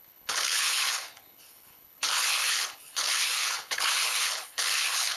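Carriage of a Neva-2 domestic knitting machine pushed back and forth over the metal needle bed, knitting rows of waste yarn. It comes as about five sliding strokes, each lasting under a second to about a second and a half, with short pauses between them.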